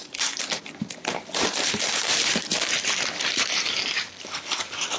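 Packaging wrap crinkling and tearing as it is pulled off a newly unboxed Bible: a dense run of crackles with sharper snaps, thinning out toward the end.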